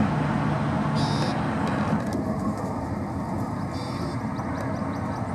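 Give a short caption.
Steady low rumble of a vehicle engine.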